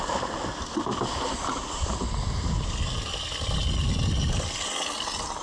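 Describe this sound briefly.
Wind buffeting the microphone on an open boat, an uneven low rumble that swells and fades, with a few light clicks and knocks.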